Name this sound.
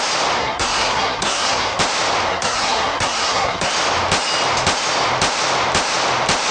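pistol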